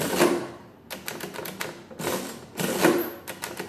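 1940s Barrett ten-key mechanical adding machine being worked by hand. The side operating handle is pulled through its cycle three times, each pull a loud mechanical clatter and whir of the printing and adding mechanism. Runs of quick sharp clicks from the number keys come between the pulls.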